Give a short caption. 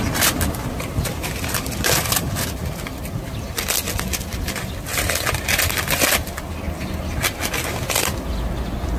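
Prairie dogs gnawing on large puffed rice cakes: faint, irregular crisp crunches and snaps, sometimes in quick clusters.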